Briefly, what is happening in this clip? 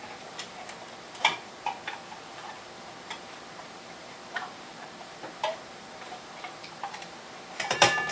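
Scattered soft clicks and taps of a utensil against a stand mixer's metal bowl as condensed cream of mushroom soup is scooped into it, at an irregular pace.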